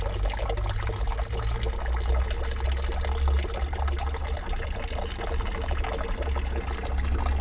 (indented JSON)
{
  "date": "2011-07-11 16:13:00",
  "description": "Florac, Rue du Thérond, the fountain",
  "latitude": "44.33",
  "longitude": "3.59",
  "altitude": "550",
  "timezone": "Europe/Paris"
}